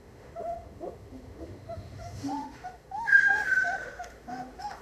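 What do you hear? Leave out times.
Young German Shorthaired Pointer puppies whimpering: a string of short, soft whines.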